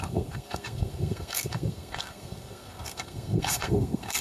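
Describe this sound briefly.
Hand socket ratchet being worked on a bolt of a hydrofoil plate on an outboard leg: scattered sharp clicks, some in quick pairs, over low handling knocks as the bolt is snugged up before final torquing.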